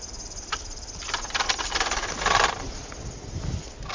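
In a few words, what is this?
rustling plants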